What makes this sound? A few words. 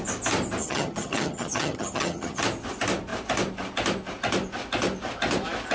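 power hammer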